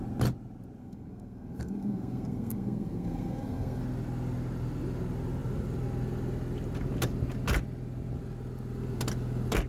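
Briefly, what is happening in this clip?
An engine idling steadily, a low even hum. A few sharp clicks break in.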